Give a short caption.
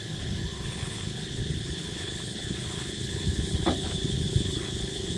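Steady, high-pitched drone of insects chirring in the surrounding forest, over a low background rumble.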